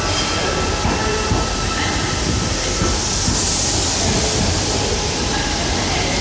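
Class 88 locomotive and its container wagons rolling through a station: a steady rumble of wheels on rail with scattered sharp clicks as wheels cross rail joints. A whine of several steady tones fades out about three seconds in.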